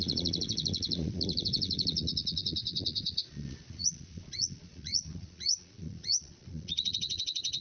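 Asian pied starling (jalak suren) calling: two long, fast rattling trills, then five short rising whistles about half a second apart, then another rapid rattling trill near the end.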